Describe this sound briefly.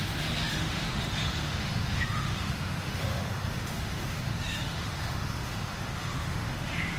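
Forest ambience: a steady low rumble with a few short, faint bird chirps that slide down in pitch, scattered through.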